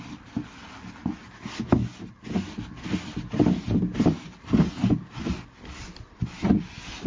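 A paper towel rubbing and wiping a plastic engine cover, with plastic bag crinkling: irregular scuffs and rustles, busiest in the middle and dying away near the end.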